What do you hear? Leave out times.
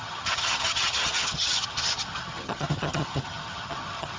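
Body hammer tapping out dents in a Kia Soul's steel side panel, many irregular sharp metallic taps.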